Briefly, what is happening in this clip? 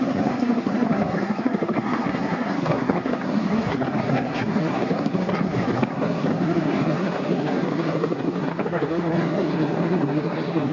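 Firefighting helicopter with a monsoon bucket slung beneath it flying low overhead, its rotor and engine running steadily and loudly.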